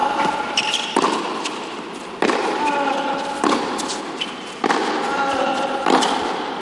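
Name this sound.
tennis ball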